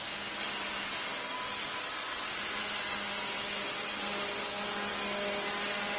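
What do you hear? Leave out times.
A power tool running steadily with a loud gritty hiss over a steady hum, typical of a grinder or cutter working on stone or tile.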